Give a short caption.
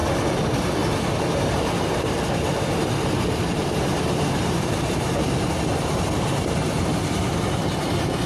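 Steam train running on the rails, heard from inside a passenger compartment: a steady rumble and rattle.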